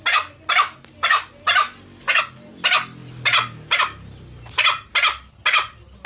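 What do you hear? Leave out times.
Green junglefowl lure call.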